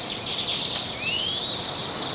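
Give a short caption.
Baya weavers chattering and chirping continuously in a dense, rapid high-pitched twitter.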